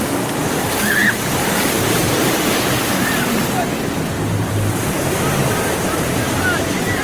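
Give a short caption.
Steady rush of water in a wave pool, with faint scattered shouts and voices of bathers over it.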